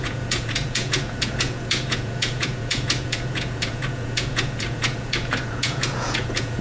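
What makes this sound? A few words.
computer keyboard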